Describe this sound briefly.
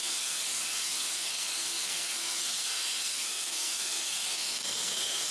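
Belt grinder sanding a hard Alumilite resin and paper-towel knife handle: a steady, high-pitched hiss of the abrasive belt against the resin.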